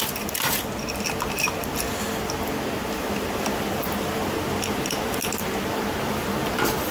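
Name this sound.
impact driver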